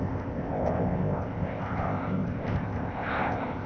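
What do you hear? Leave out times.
An aircraft flying over.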